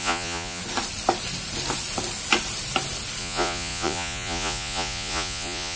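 Chopped onions and tomatoes sizzling in oil in a kadhai, stirred with a wooden spatula that scrapes and knocks against the pan in short irregular strokes over a steady hiss of frying.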